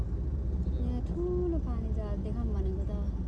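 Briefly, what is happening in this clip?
Steady low engine and road rumble inside a moving bus, with faint voices of passengers talking now and then.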